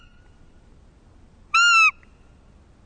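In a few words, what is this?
deer call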